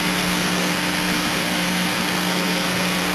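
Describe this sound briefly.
Steady hiss with a low electrical hum: the background noise of a two-way radio recording between transmissions.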